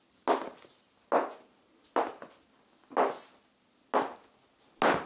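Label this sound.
high heels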